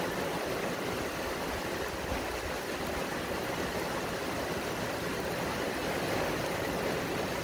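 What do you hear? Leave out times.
Heavy rain pouring onto forest trees, with wind: a steady rushing hiss with irregular low rumbles of wind.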